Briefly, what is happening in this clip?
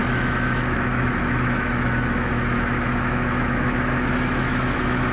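Large mining diesel engines, a hydraulic excavator and a CAT 777D haul truck, running steadily under load with a constant deep hum.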